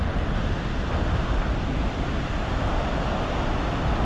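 Loud, steady rush of wind buffeting the microphone, mixed with ocean surf breaking on the beach.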